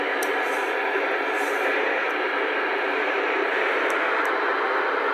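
Steady FM radio static hiss from a VHF receiver tuned to the ISS downlink on 143.625 MHz, with no voice coming through.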